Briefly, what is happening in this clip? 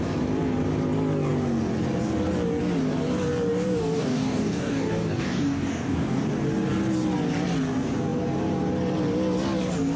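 LS1 V8 sprint cars lapping a dirt oval, several engines running loud at once, their pitch rising and falling as the cars accelerate and lift around the track.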